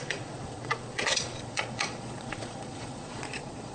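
About eight small, sharp clicks and taps in the first two seconds, a few bunched together, then a couple of faint ticks. They come from hands working the metal mounting bracket and bolt hardware of a swing-away amputee support on a wheelchair cushion.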